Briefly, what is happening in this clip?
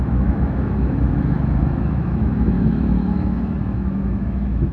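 Road traffic heard from inside a car stopped in a jam: a steady low rumble of idling engines, with no horns or other distinct events.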